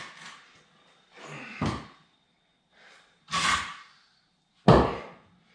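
Wooden cribbing blocks being set down and knocked into place on a concrete floor under the front of a tractor: several separate thuds, the loudest about four and a half seconds in.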